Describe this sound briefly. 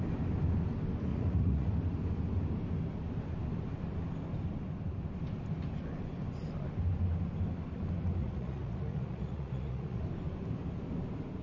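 Airport people mover train running, a steady low rumble heard from inside the passenger car.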